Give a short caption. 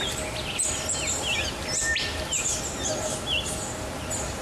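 Small birds giving short chirps and calls over and over, over a faint steady hum.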